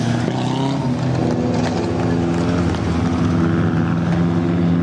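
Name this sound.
race car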